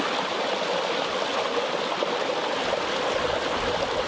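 Small mountain brook running steadily over rocks: an even rush of water that never lets up. A low rumble comes in underneath about three seconds in.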